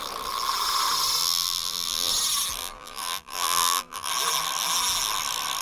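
Carp fishing reel's drag clicking rapidly as a hooked carp pulls line off against it, breaking off briefly a few times about two and a half to three and a half seconds in.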